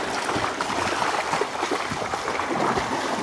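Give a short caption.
Water splashing and sloshing as Dobermanns swim and wade through shallow water, rising and falling in waves.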